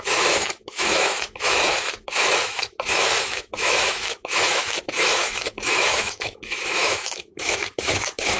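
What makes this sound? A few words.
kinetic sand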